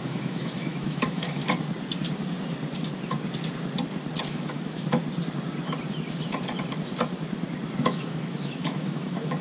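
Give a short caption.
Scattered light metallic clicks and ticks of a wrench working the 10 mm bolts on a longtail mud motor's shaft coupler, at irregular spacing.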